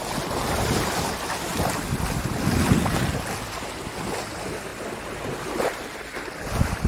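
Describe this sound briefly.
Water rushing and splashing along the hull of a moving boat.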